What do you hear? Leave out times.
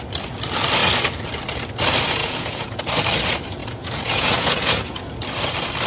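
White packing paper crinkling and rustling as it is handled and unwrapped, in irregular bursts.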